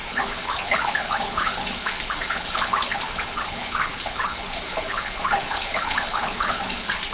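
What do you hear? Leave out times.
Sewage water running through a pipe: a steady rushing flow with constant small gurgles and bubbles.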